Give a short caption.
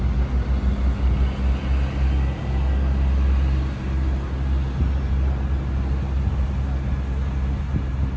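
Street traffic in a city.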